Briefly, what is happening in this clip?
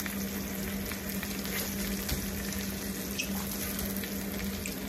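Honey barbecue glaze sizzling faintly in a cast-iron skillet around the turkey wings.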